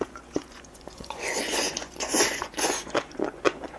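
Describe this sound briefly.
Close-up mukbang eating: chewing and crunching of rice and side dishes, broken by sharp clicks of a spoon against steel bowls.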